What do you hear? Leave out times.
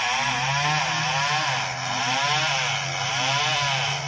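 Caterpillar motor grader's diesel engine running steadily as the machine works a gravel road bed and drives back toward the camera. Its note wavers up and down.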